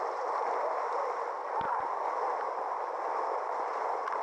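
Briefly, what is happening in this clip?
Whitewater of a river rapid rushing steadily, heard close from a kayak.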